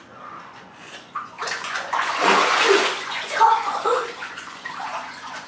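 Bathwater splashing and sloshing in a bathtub as children move about in it, loudest in a burst of splashing about two to three seconds in.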